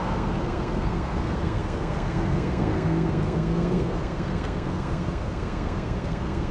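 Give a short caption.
Steady city road traffic noise.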